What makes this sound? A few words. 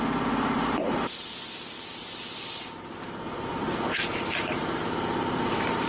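trowel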